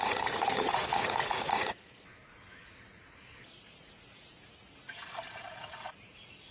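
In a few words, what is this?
toy concrete mixer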